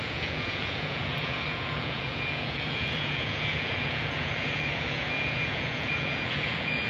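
Steady low rumble of distant traffic and site machinery, with a construction vehicle's reversing alarm beeping at a high pitch about once a second.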